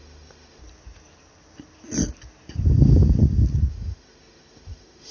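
A short, rough, low noise from a person's nose or throat, lasting about a second and a half and starting about two and a half seconds in. A brief quieter breath comes just before it, and another breath near the end.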